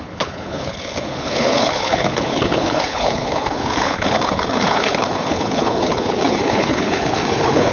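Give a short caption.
Skateboard wheels rolling on rough asphalt and concrete, with several sharp clacks of the board popping and landing. The sound cuts off abruptly a few times where one clip gives way to the next.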